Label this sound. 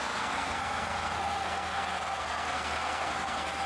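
motorcycle engine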